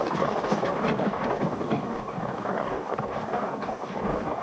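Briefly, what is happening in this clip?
Horse-drawn wooden wagon rolling.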